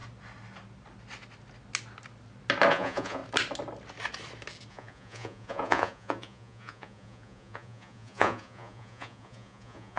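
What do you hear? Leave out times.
Hobby knife scratching at hard clear plastic clamshell packaging, with bursts of crackling and crinkling as the stiff plastic is bent and pried apart.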